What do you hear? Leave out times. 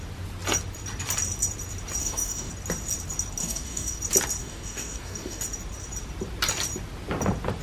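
A cat playing with a dangled wand toy on a Scratch and Roll arch groomer: irregular light taps, scrapes and rustles, with a faint high ringing that comes and goes.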